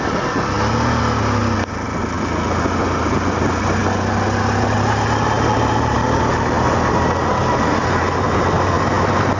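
Motorcycle engine running steadily while riding, a low hum under wind rushing over the microphone, with a brief dip in level about one and a half seconds in.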